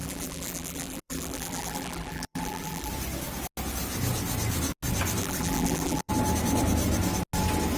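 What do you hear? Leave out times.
Colouring pencil scratching on paper in steady shading strokes.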